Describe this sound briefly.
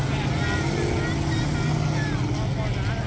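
Several race cars' engines running on a short oval track, their pitch rising and falling as cars come past.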